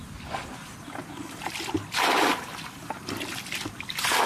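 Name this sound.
bucket bailing water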